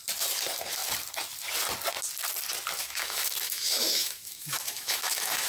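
Plastic packaging crinkling and rustling in irregular crackles as a parcel is unwrapped by hand, with a louder rustle about halfway through.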